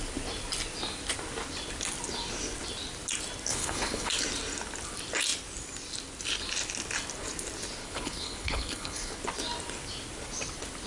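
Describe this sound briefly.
Close-up eating sounds: a person biting and chewing mouthfuls of biryani rice and mutton, with frequent irregular mouth clicks and smacks.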